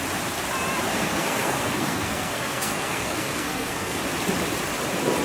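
Water rushing out through a concrete dam's sluice gates: a steady, even rush.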